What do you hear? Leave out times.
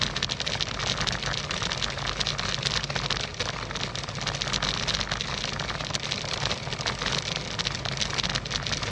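Specialized Tarmac SL7 road bike on Roval Terra CLX wheels rattling over cobblestones: a continuous dense clatter of small knocks over a steady low rumble.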